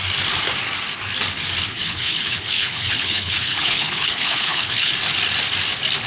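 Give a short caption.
Small battery-powered remote-control stunt car's electric motors and gears whirring as it drives over paving stones.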